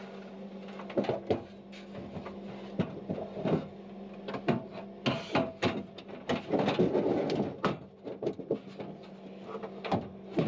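A slatted folding camp table being unfolded and set up by hand: irregular clatter, knocks and clicks of the slats and legs, with a stretch of scraping in the middle, over a steady low hum.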